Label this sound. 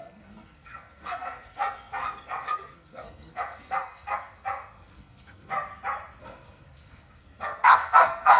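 dog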